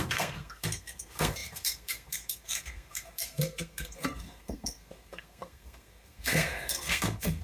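Brass French horn slides and a cleaning snake clinking and knocking against each other in a bathtub of soapy water, with water splashing; the light metal clicks come irregularly, thicker in the second half.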